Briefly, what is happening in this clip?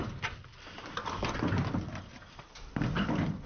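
Corrugated sheet-metal roofing being lifted, bent back and dragged across other sheets: irregular metallic rattles, scrapes and thumps.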